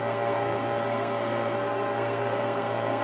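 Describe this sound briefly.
Refrigeration condensing unit running.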